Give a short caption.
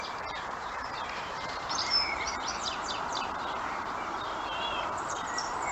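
Small songbirds chirping, with short rapid trills now and then, over steady outdoor background noise.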